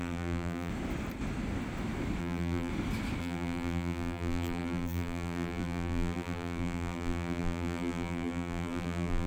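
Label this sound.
freight train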